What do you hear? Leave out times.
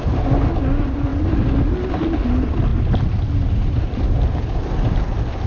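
Wind buffeting the action camera's microphone as the skier gathers speed downhill, with skis scraping over packed, groomed snow.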